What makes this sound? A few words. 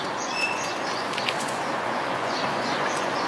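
tram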